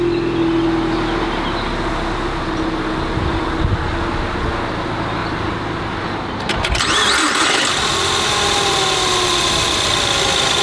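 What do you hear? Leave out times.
Ford Mustang EcoBoost's 2.3-litre turbocharged four-cylinder engine starting, heard at the exhaust tips.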